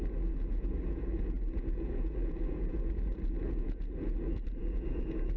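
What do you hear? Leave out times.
Steady, loud wind noise on the microphone of an action camera mounted on a road bike's handlebars, mixed with the rumble of tyres on tarmac as the bike rides in a racing bunch.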